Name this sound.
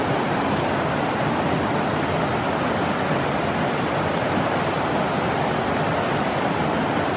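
creek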